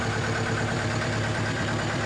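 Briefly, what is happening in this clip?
A vehicle engine idling steadily.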